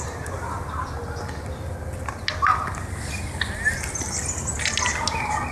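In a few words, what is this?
bird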